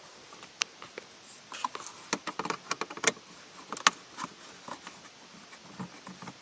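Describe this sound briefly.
Irregular small clicks, taps and scrapes of a Torx screwdriver working two screws out of a car dashboard's plastic trim panel, metal bit against screw and plastic.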